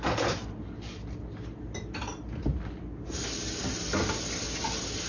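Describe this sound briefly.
Glass food-storage container being handled and its clip-lock plastic lid snapped shut.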